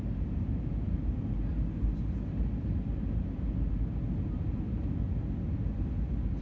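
Airbus A321 cabin noise on the descent to landing: a steady low rumble of engines and rushing air, heard from inside the cabin.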